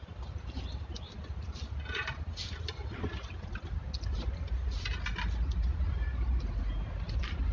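Wet mud being scooped from a bowl and smeared and patted by hand onto a clay stove: a few short, wet slaps and squelches, over a steady low rumble.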